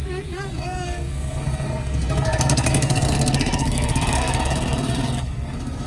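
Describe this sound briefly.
Steady low engine and road rumble heard from inside a moving car's cabin.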